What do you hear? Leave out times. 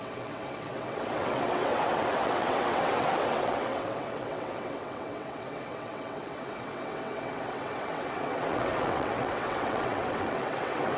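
Cockpit noise of an F-18 fighter jet manoeuvring: a loud rush of airflow and engine noise that swells and eases in waves.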